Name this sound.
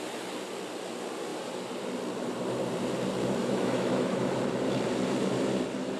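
turboprop aircraft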